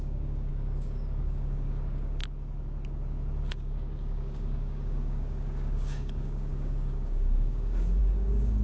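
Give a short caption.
Alexander Dennis Enviro500 MMC double-decker bus heard from inside: its diesel engine idles at a steady pitch while the bus waits.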